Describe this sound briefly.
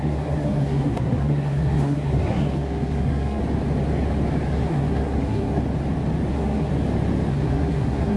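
Steady engine and road rumble heard from inside an Alexander Dennis Enviro500 MMC double-decker bus as it drives along.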